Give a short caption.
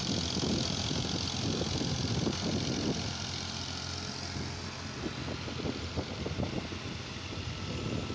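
Diesel farm tractor engine running steadily.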